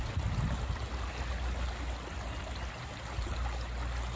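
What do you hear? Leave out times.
Steady outdoor background noise: an even hiss over a low rumble, with a few soft thumps.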